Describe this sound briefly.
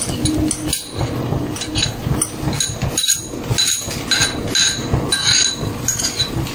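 A metal spoon clinking against a bowl in a series of light, ringing taps while chopped onion is scooped out onto an omelette in the pan.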